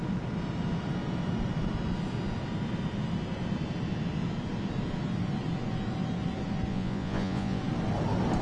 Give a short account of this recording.
equipment used: H4 Zoom Flash Recorder, Entering the biodome and walking toward the bat room